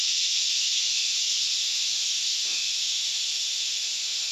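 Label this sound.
insects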